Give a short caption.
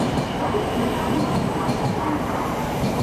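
Shinkansen bullet train running slowly past over the station tracks: a steady rumble of wheels on rail with some clacking over the rail joints.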